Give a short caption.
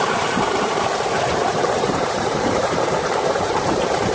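Well water from a drinking-water borehole gushing out of the pump's large discharge pipe and splashing onto the ground: a steady rushing sound.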